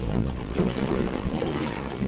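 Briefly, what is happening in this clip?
Wind buffeting the microphone as an uneven rumble, mixed with rustling and light knocks from hands handling a fish wrapped in a towel close to the camera.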